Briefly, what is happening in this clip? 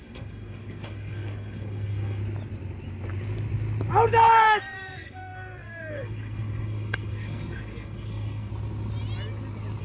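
Open-air cricket-ground ambience: a steady low hum with a few faint chirps and clicks.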